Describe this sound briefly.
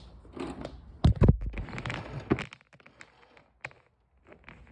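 Canister vacuum cleaner being tugged and jostled one-handed on a wooden floor while a part refuses to come free.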